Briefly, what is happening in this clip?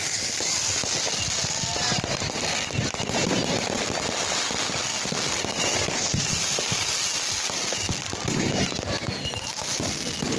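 Fireworks going off close by: a dense, continuous run of bangs and crackling.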